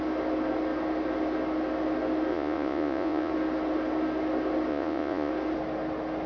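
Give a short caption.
Steady machinery drone heard inside the cab of an EMD SD60M diesel locomotive, a constant hum with several fixed pitches.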